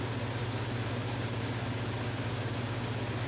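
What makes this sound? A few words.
kitchen appliance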